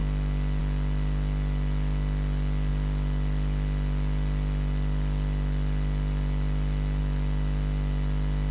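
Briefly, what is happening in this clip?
Steady electrical mains hum with a low drone and a ladder of buzzing overtones, unchanging throughout; no speech comes through.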